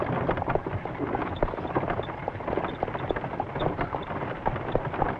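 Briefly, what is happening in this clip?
A pair of horses pulling a wagon along a dirt track: hooves and the wagon's rattle in a continuous clatter.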